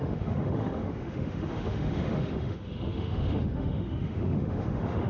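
Wind buffeting the microphone over the running of a motorcycle and the surrounding road traffic during a ride.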